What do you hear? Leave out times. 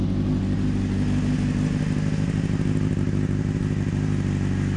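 A 2006 Honda CBR600RR's inline-four engine idling steadily on fresh oil just after an oil and filter change.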